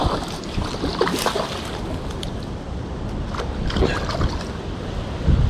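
Wind rumbling on the microphone, with a hooked pike splashing at the water's surface and scattered clicks and rustles from the angler's handling.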